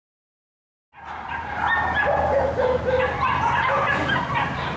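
Dogs in shelter kennels barking and yipping, several at once, starting about a second in, over a steady low hum.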